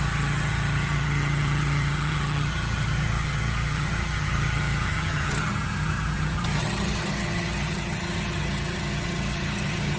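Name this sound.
pressure washer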